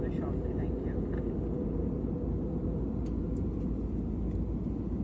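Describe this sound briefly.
Airliner cabin noise heard from a window seat: the steady, loud noise of the jet engines and rushing air.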